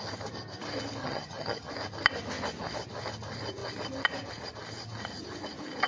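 Stone pestle grinding black cardamom seeds in a stone mortar: a continuous gritty rubbing, with a few sharp clicks, several close together near the end.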